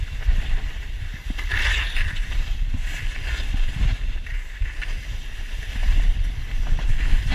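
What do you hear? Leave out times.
Wind rumbling on the microphone over the hissing scrape of a rider sliding down packed, chopped-up snow.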